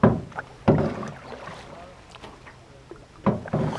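Aluminum canoe being paddled: sudden knocks of the paddle against the metal hull, ringing briefly. There are two knocks near the start and two more near the end.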